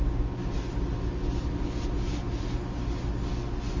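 Shop towel rubbed along an oiled steel camshaft, a soft swish with each wiping stroke, repeating every half second or so over a steady low background hum.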